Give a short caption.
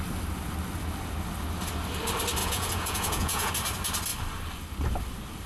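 Articulated truck driving by, a low rumble of tyres and running gear.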